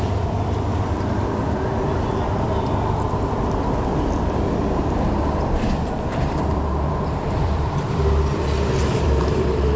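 A steady, low engine drone runs without a break, with a constant rumble beneath it.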